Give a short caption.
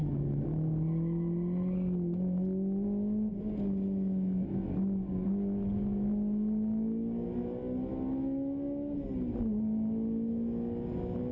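Honda S2000's four-cylinder VTEC engine, with an aftermarket exhaust, heard from inside the cabin under hard acceleration on track.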